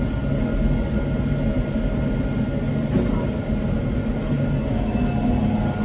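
A steady low mechanical hum and rumble, with faint thin whining tones held above it.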